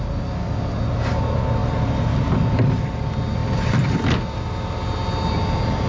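A tractor engine running steadily, with a faint steady whine above it and several sharp knocks and clicks from handling the planter.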